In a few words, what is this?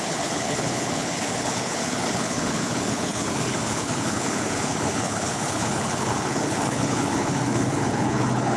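wood chipper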